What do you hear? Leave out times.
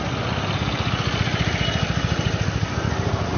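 Street traffic.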